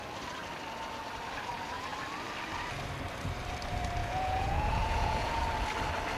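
A radio-controlled model powerboat's motor whining at high speed, its pitch dipping and rising a little. It grows louder as the boat comes closer, and a low rumble joins about halfway through.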